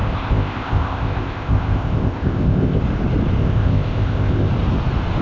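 Low Mediterranean surf breaking and washing up a sandy beach, a steady rushing wash, with wind rumbling on the microphone.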